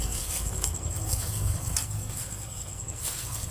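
Plastic wrapping rustling and crinkling as it is handled and cut with scissors, in short irregular bursts. A steady, evenly pulsing high trill runs throughout, over a low steady hum.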